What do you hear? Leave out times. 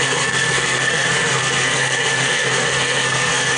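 Hornby model of a Princess Coronation Class steam locomotive running flat out on a rolling road: the electric motor and gears give a steady whir, with a thin high whine, while the driving wheels spin on the rollers.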